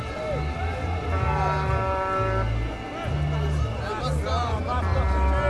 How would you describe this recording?
Brussels, Rue de la Loi, Ambiance during the demonstration. Bruxelles, Rue de la Loi pendant une manifestation.